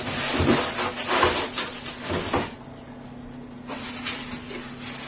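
Rustling of plastic grocery packaging with light knocks as groceries are handled and put away. It stops about two and a half seconds in and starts again more faintly a second later.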